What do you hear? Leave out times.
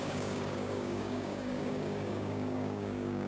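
Motorcycle engine running at road speed under a heavy wash of wind and road noise.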